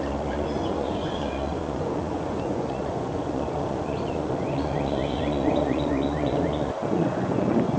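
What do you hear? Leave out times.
Outdoor ambience of wind rumbling on the microphone, with birds singing short trilled phrases.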